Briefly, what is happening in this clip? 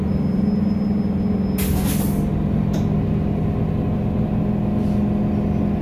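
Solaris Urbino 12 CNG city bus under way, heard from inside the cabin: the compressed-natural-gas engine drones steadily.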